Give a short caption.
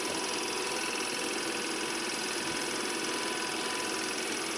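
Home-movie film projector running steadily: an even mechanical whirr and clatter with a constant high tone.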